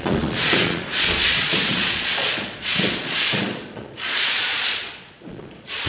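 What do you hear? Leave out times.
A large stretched canvas painting scraping and rubbing against a wall as it is slid into position by hand.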